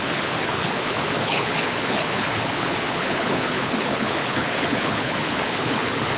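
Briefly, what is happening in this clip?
Steady hiss of background noise.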